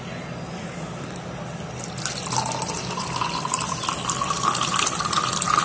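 Hot pomegranate-peel decoction being poured through a strainer into a drinking glass. The liquid starts splashing in about one and a half seconds in, and its pitch rises steadily as the glass fills.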